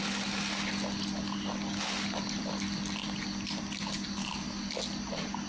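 A baby macaque handling and eating raw green beans: small, scattered crunching and snapping clicks, one sharper click about one and a half seconds in, over a steady low hum.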